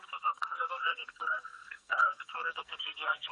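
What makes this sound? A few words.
speech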